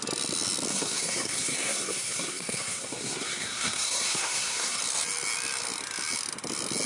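A steady motor drone, with wind buffeting the microphone in ragged low gusts.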